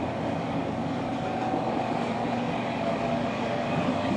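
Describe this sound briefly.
JR Kyushu 813 series electric train running at speed, heard from the front of the car: wheels rumbling on the rails under a whine from the traction motors that climbs slowly in pitch as the train gathers speed.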